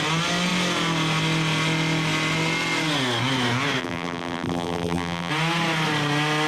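Two-stroke Stihl chainsaw with a carving bar running at high revs while cutting grooves into a wooden log. The engine pitch dips and recovers a few times, around the middle and again near the end.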